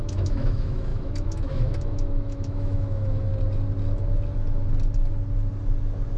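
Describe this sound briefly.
Ponsse Scorpion King forest harvester running under load, heard from inside its cab: a steady engine and hydraulic drone with a steady whine on top, while the crane and H7 harvester head work a tree. A few faint clicks and knocks are scattered through it.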